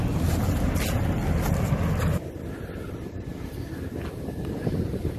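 Wind buffeting the phone's microphone, a low rumble that drops away suddenly about two seconds in.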